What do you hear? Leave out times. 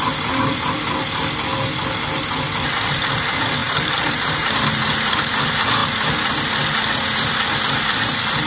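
Computerized industrial sewing machine for bra hook-and-eye tape, running steadily with a rapid, even mechanical clatter from its needle and feed.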